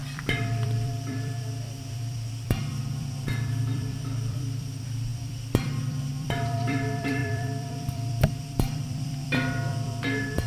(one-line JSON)
{"title": "Epar.Od. Mourtzanas-Anogion, Garazo, Greece - Metallic door playing", "date": "2017-08-12 14:52:00", "description": "Playing with the dynamics of a metallic door.", "latitude": "35.35", "longitude": "24.79", "altitude": "252", "timezone": "Europe/Athens"}